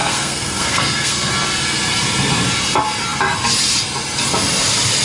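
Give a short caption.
Compressed air from an air blow gun hissing into a stump grinder's fuel tank, blowing debris back out through the fuel outlet.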